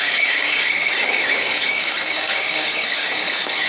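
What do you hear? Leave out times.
Spinning reel being wound to bring in a small ruffe on the line: a steady, fairly quiet whir that fades gradually, with a faint click or two.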